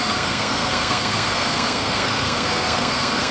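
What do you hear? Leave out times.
Airbus H135 helicopter running on the ground with its main rotor and Fenestron tail rotor turning. Its twin turbine engines give a steady whine over the even rotor noise, unchanging throughout.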